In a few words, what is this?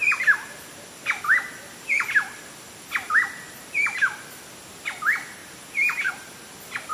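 bird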